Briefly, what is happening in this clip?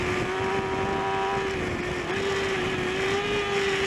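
Kawasaki ZX-6R inline-four racing motorcycle heard on board at high revs.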